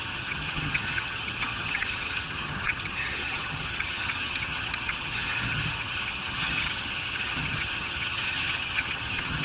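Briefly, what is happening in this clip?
Bicycle tyres hissing steadily on wet asphalt, with scattered sharp ticks of raindrops hitting the camera and a low wind rumble on the microphone.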